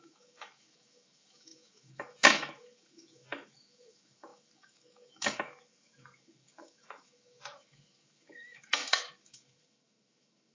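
A metal utensil clinking and knocking against a non-stick frying pan as fried banana fritters are lifted out of the oil: several sharp clinks a second or two apart, the loudest about two and a half seconds in.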